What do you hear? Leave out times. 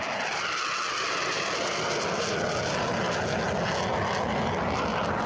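A fighter jet flying past.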